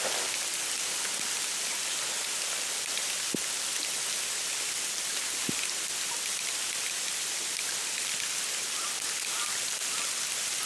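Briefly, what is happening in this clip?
Snow falling on dry reeds and bare branches: a steady hiss with scattered light ticks.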